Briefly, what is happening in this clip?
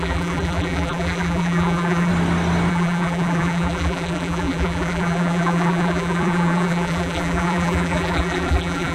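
KiHa 261 series diesel railcar idling while standing at the platform.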